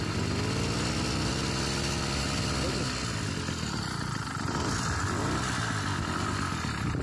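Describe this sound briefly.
Small 80cc two-stroke bicycle engine running.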